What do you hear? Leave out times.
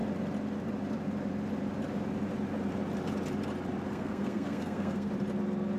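Goggomobil's small air-cooled two-stroke twin engine running steadily as the car cruises along, heard loud from inside the tiny cabin.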